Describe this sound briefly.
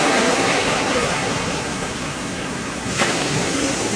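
Ocean surf breaking on a sandy beach, a steady wash of noise that swells and eases with the waves.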